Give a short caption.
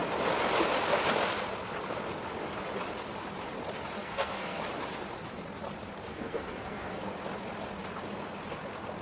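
Small waves washing against the harbour shore.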